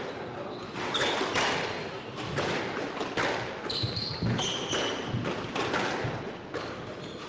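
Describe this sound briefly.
Squash balls striking rackets, walls and floor in a large echoing hall, giving irregular sharp knocks over a murmur of voices.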